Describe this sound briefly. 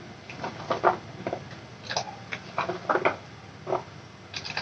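Carrot slices dropped a few at a time from a plastic bowl into a pot of boiling water: a run of irregular small plops and clicks.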